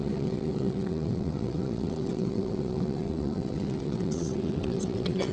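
Jet airliner engines running at low power, heard inside the cabin while taxiing: a steady low rumble with a constant whine, and a few faint ticks near the end.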